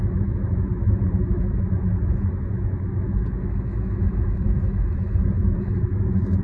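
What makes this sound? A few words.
car engine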